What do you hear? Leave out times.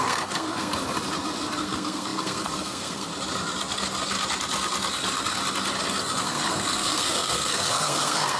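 Battery-powered Plarail toy train (Hakone Tozan 3000-series 'Allegra' model) running on plastic track: a steady small-motor whir with the rattle of wheels and gears.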